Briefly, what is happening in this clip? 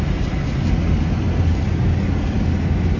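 Car driving at road speed, heard from inside the cabin: a steady low rumble of engine and tyre noise.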